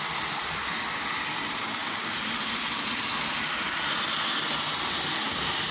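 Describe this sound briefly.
Battery-powered toy train running on plastic track: the whirr of its small electric motor and the rattle of plastic wheels on the rails, steady, growing a little louder and softer as it goes.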